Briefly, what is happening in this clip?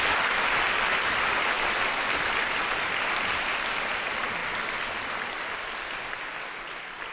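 Audience applauding in a concert hall.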